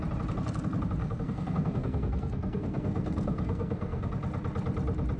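Engine of a motorized outrigger banca running steadily under way, a loud, even, rapid chugging.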